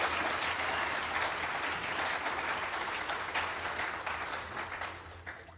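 Congregation applauding: a dense clatter of clapping that thins out and dies away about five seconds in, leaving a few scattered claps.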